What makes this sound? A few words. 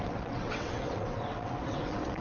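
birds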